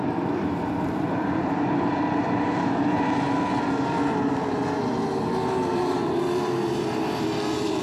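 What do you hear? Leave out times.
Engines of several racing powerboats running at speed together, their pitches rising and falling against one another.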